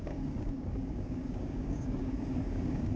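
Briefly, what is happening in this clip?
Wind buffeting the microphone of a GoPro Hero Session on a road bike riding in a peloton, over steady tyre and road noise.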